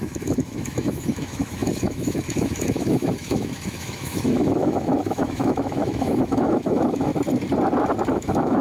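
DC 93 rice combine harvester running while cutting rice: a steady engine and machinery drone that grows louder about halfway through as the machine comes closer.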